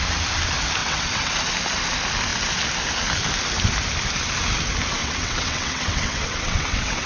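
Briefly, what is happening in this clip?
Steady outdoor rushing noise.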